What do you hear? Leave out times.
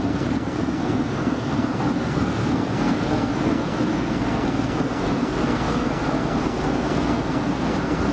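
Steady drone of an inland vessel's engine with churning propeller wash.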